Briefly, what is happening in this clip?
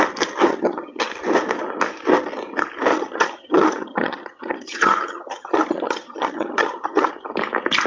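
Hard frozen ice being bitten and chewed: a layered block of frozen mixed-berry ice crunching and cracking between the teeth in a dense, continuous run of sharp crunches.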